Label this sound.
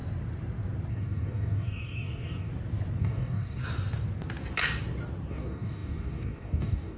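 bird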